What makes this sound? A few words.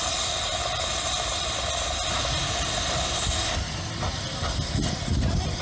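steam locomotive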